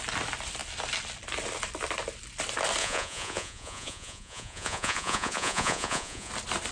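Yellow padded envelope being opened and handled, its paper and plastic crinkling and rustling unevenly, loudest about two and a half seconds in.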